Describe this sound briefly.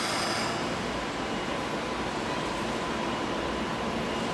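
Keikyu 1500-series electric train standing at a platform, with the steady hum and whir of its running equipment.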